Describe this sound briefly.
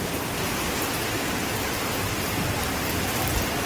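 Heavy rain falling steadily.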